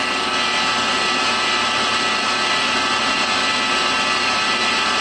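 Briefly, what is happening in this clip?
CNC milling machine spindle running with an end mill cutting a pocket in a cast iron part: a steady whine over even cutting noise, unchanging throughout.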